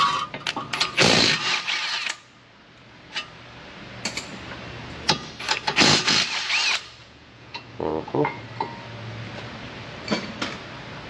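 Ridgid cordless impact wrench spinning out the two caliper bracket bolts of a front brake, in two main bursts about a second and a half and five and a half seconds in, with a few sharp metal clicks between.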